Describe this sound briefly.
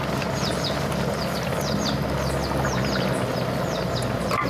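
Birds chirping, many short high chirps over a steady background hiss. A handful of sharp pops cut through at intervals.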